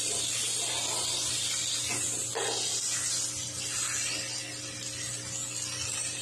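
Batter-coated fish shallow-frying in oil on a flat tawa over a low flame, the oil sizzling with a steady hiss. A metal spatula knocks once on the pan about two and a half seconds in as a fish is turned over, with a steady low hum underneath.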